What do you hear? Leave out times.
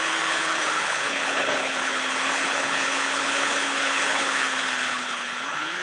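Electric pusher motor and propeller of a Multiplex EasyStar RC plane, whining steadily as heard from a camera on board, with wind rushing past.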